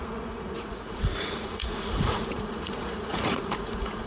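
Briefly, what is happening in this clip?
A colony of dwarf honeybees (Apis florea) buzzing steadily around their open comb. A few sharp clicks and rustles of handling come over the hum.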